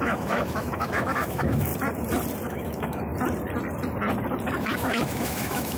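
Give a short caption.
A flock of domestic ducks quacking over and over as they are fed grain.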